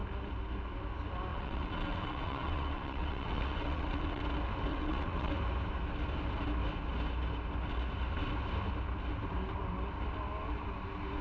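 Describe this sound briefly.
Motorcycle running steadily at road speed: a continuous engine hum under a heavy, steady rumble of wind on the microphone.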